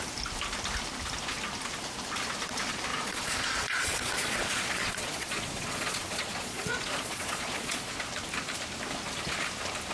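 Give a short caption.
Steady light patter of falling water drops, many fine ticks in a continuous hiss.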